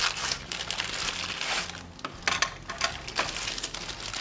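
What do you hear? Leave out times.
Plastic packaging bag crinkling and crackling as it is handled and slid out of a cardboard box, with dense, irregular crackles throughout.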